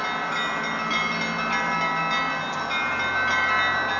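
Church bells ringing: several bells sounding together, their tones overlapping and lingering, with fresh strokes coming in now and then.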